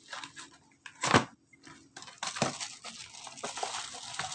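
Packaging of a boxed pop filter being torn open and handled by hand: a sharp rip about a second in, then steady rustling and crinkling of the box and its wrapping from about two seconds in.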